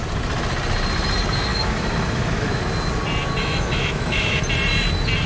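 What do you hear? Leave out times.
Busy mixed city road traffic, mostly motorcycles, scooters and auto-rickshaws passing close, with a steady low engine rumble.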